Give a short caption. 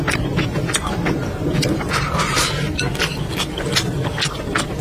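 Close-up eating sounds: chewing and lip smacks, with chopsticks clicking against a porcelain plate.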